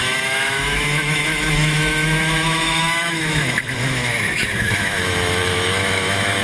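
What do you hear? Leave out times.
Onboard sound of a Club 100 TKM 115cc two-stroke kart engine at full racing pace, its pitch climbing steadily along the straights.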